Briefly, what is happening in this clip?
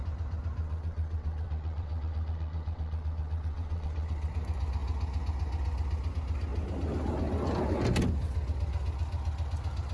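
A VW Kombi's recently rebuilt engine idling with a steady low pulsing rumble.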